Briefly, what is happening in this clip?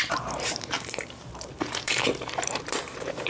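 Close-miked eating: repeated crunchy bites and chewing of pickles and a cheese-covered sausage in a bun, in irregular crunches.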